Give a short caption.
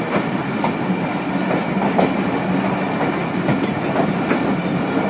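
Passenger coaches of the Jaffar Express, a Pakistan Railways express, running along the track: a steady rumble with the wheels clicking and clattering over the rails, heard from a carriage window.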